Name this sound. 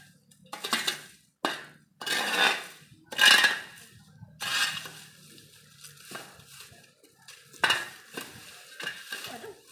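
shovel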